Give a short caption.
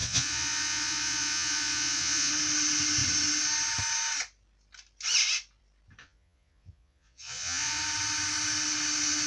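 Electric drill-driver with a 3 mm metal bit drilling holes through a thin plastic headlamp strap mount.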